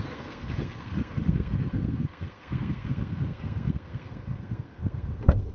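A car on the move: steady road hiss with wind buffeting the microphone in an uneven low rumble.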